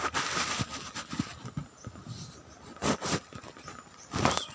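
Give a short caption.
Cat's fur brushing and rubbing against the phone's microphone, giving irregular rustles with several louder scrapes.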